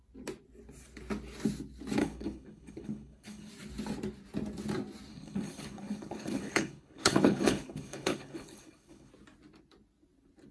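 Folded origami paper lamp shade being handled: irregular paper rustling with small clicks and knocks, loudest about seven seconds in, then dying away.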